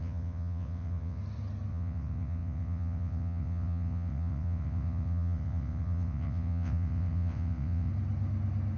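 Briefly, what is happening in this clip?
Buick 455 V8 engine running as the car is driven.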